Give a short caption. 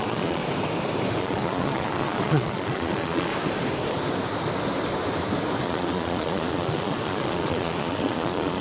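Rocky mountain trout stream rushing over stones and small cascades close by: a steady wash of water noise.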